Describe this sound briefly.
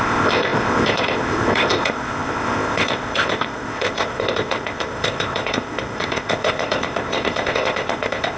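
Canal lock paddle gear being wound with a windlass.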